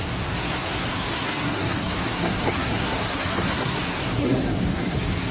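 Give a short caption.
Small sea waves breaking and washing onto the shore in a steady rush of surf.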